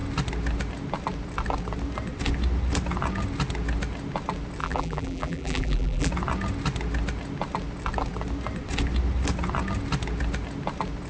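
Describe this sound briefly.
A lionhead–Dutch mix rabbit chewing a long green leaf, a fast run of small crisp crunching clicks that goes on without a break.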